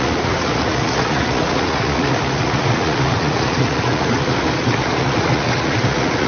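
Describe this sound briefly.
Shallow rocky creek running over and between boulders: a steady rush of water.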